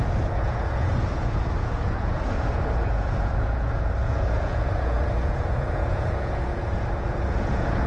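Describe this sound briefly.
Car being driven: steady engine and road noise, with a faint whine that drifts slightly in pitch.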